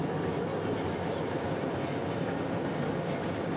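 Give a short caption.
XGJ550 wood sawdust pellet mill running: a loud, steady mechanical noise that holds even throughout.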